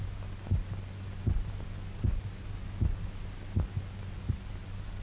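Heartbeat thumping steadily, about 78 beats a minute, over a low steady hum, growing fainter in the last second. It stands for the revived dog's heart beating on its own after the artificial circulation is disconnected.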